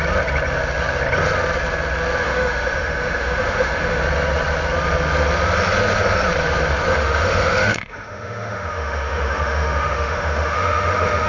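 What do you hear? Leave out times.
Blade 350 QX quadcopter's electric motors and propellers whining as heard from its onboard GoPro, over a heavy wind rumble; the pitch wavers up and down as the throttle changes.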